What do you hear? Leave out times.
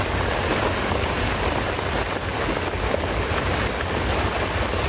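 Steady heavy rain.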